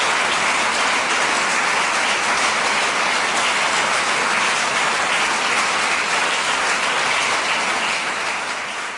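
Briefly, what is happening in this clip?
Audience applauding.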